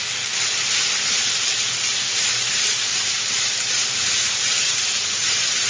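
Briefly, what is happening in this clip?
Ginger-garlic paste sizzling in hot oil with mustard and cumin seeds in a non-stick kadai, stirred with a spatula.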